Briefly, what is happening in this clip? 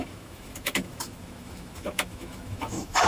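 Scattered light clicks and knocks of metal parts being handled.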